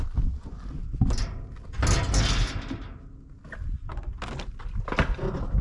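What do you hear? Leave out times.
Irregular knocks and thuds.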